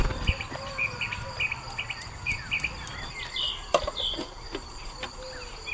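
Outdoor rural ambience: a steady high drone of insects, with birds chirping in quick repeated short notes. A brief burst of handling noise comes right at the start, and a sharp click about four seconds in.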